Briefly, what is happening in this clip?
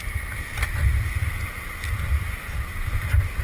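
Handling noise from a climber moving on a tree trunk, picked up by a body-worn camera: irregular low thumps and rustling as clothing, rope and gear brush the microphone, with a few sharp clicks and a faint steady high hiss underneath.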